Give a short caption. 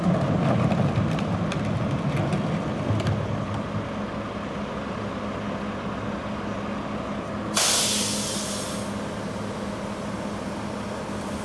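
Mack LEU front-loader garbage truck with a grabber-equipped carry can.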